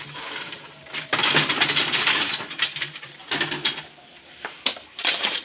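Loose thin bamboo strips clattering and knocking together as they are handled and laid on a slatted bamboo floor. There is a dense burst of rattling about a second in, then scattered knocks.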